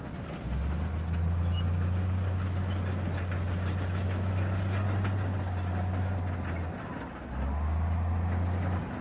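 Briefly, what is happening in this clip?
Heavy diesel machinery running.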